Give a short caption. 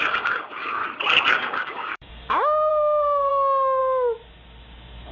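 A Chihuahua howling.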